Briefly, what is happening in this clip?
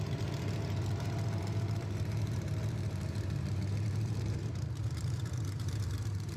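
Engines idling steadily between runs at a pickup truck pull, a constant low hum with no revving.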